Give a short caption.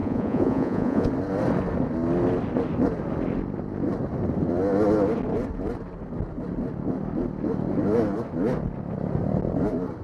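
Dirt bike engine running while ridden on a trail, the revs rising and falling with the throttle, with scattered knocks and rattles.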